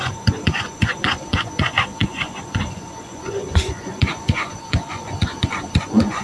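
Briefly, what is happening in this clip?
Stylus tapping and scratching on a tablet while writing by hand.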